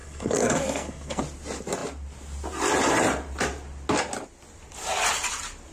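A hand tool scraping and chipping the dried clay seal off the concrete around the metal lid of a pit tandoor, which is being opened after cooking. There are several rough scraping strokes with sharp knocks between them.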